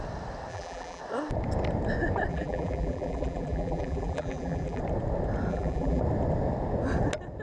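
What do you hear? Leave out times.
Rushing wind buffeting the camera microphone as the canyon swing arcs through the air, with a few sharp clicks.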